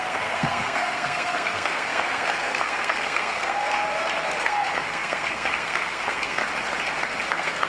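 Audience applauding steadily after a speech.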